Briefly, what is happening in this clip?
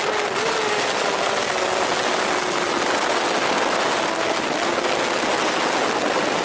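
Onboard sound of a JSB1000 superbike's racing engine: the note drops low as the bike slows hard.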